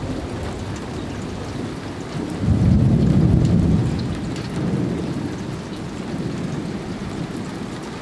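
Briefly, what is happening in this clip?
Thunder rolling over steady rain.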